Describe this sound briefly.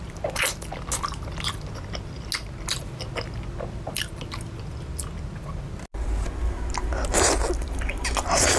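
Close-miked mouth sounds of eating braised pork by hand: biting, chewing and wet smacking, as a run of irregular sharp clicks over a faint steady hum.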